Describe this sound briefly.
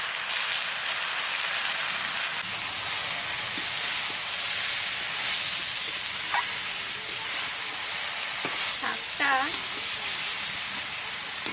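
Fresh kulekhara greens with potato and brinjal sizzling loudly in hot oil in a wok.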